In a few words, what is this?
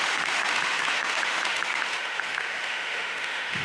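applause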